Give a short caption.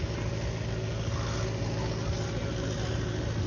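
An engine running steadily, giving a low, even hum that holds one pitch throughout.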